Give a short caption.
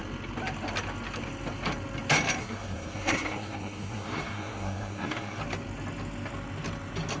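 Mahindra EarthMaster backhoe loader's diesel engine running steadily while the backhoe arm digs a trench.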